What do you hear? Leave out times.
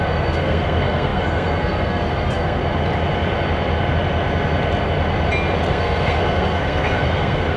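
Diesel locomotives running with a steady low rumble.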